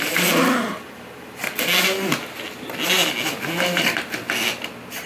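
Toy poodle growling and barking at the game in about five harsh, snarling bursts, each under a second, with short pauses between.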